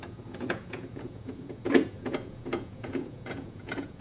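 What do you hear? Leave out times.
A nut driver unthreading screws from a refrigerator's plastic freezer air duct: a series of faint, irregular clicks and ticks.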